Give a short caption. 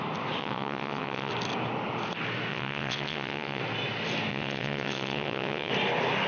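Motor engines running steadily, with a few short clicks and knocks now and then.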